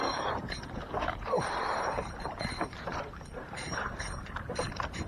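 Wind and water sloshing against a small boat's hull, with scattered light knocks and clicks.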